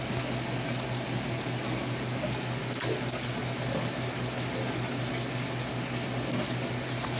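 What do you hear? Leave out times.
Water splashing and trickling steadily from an aquarium filter's return into a large stock tank, over a low steady hum, with a couple of sharp ticks.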